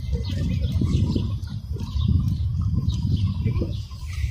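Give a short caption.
Small birds chirping over and over, short high calls scattered throughout, over a low rumble that swells and fades.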